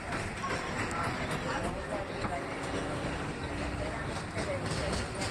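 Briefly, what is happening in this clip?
Kawasaki R188 subway car running on elevated track after leaving a station, with a steady noise of wheels on rail and motors.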